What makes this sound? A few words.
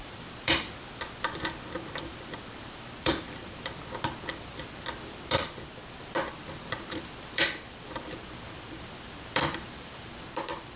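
lock pick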